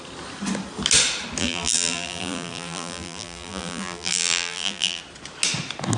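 Manual caulking gun being squeezed to push construction adhesive out of its tube: a series of sharp, irregular clicks from the trigger and the ratcheting plunger rod, the loudest about one, one and a half and four seconds in.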